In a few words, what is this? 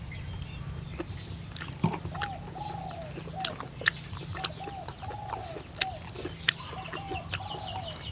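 chewing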